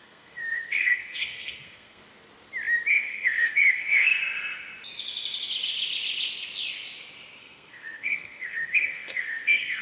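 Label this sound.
songbird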